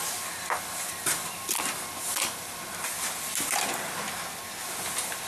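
A few separate sharp clicks and light knocks in a small room, the loudest about two seconds in, then fainter ticks, as of small objects being handled on a desk.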